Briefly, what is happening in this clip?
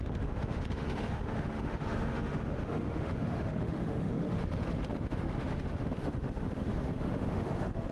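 Yamaha motorcycle engine running at road speed under heavy wind buffeting on the microphone. The engine note rises and falls again and again with the throttle through the bends.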